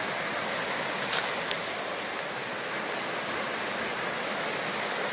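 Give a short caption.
Shallow, rocky stream rushing over stones: a steady rushing noise.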